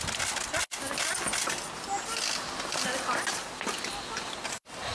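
Outdoor street sound with scattered sharp clicks, the loudest about three seconds in, over faint indistinct voices. The sound cuts out briefly twice.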